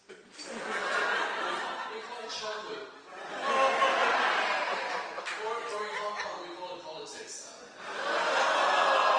No., Chenggong 2nd Street, Zhubei City, Hsinchu County, Taiwan - Stand-up Comedy at Ruban Bistro
A few minutes from Chiu Ka-Un's set, part of a comedy night hosted by Sam Yarbs. The audience eats and drinks while enjoying the performance at Ruban Bistro (in operation from 2019-2021). Stereo mics (Audiotalaia-Primo ECM 172), recorded via Olympus LS-10.
新竹縣, 臺灣